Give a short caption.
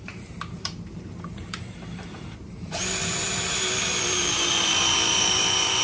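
Milwaukee M12 Force Logic battery-powered press tool crimping 1-inch copper press fittings.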